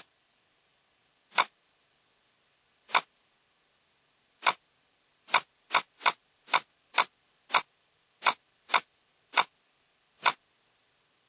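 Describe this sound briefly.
Computer mouse button clicking: fourteen single sharp clicks.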